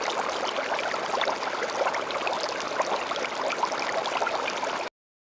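Aquarium water bubbling and trickling steadily, full of tiny splashy pops, cutting off abruptly near the end.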